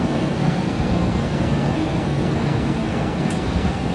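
Steady running noise of a steam-hauled heritage passenger carriage rolling along the track, heard from inside the carriage: an even low rumble with no break.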